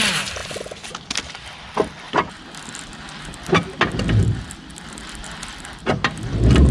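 Baitcasting reel on a cast and retrieve: a brief whir of the spool as line pays out, falling in pitch, then a few sharp clicks and soft low thumps while the line is reeled in.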